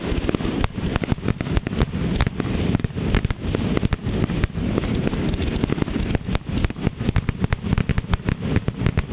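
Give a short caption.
Fireworks grand finale: aerial shells bursting in rapid, overlapping bangs that grow denser and louder, building to an almost continuous barrage.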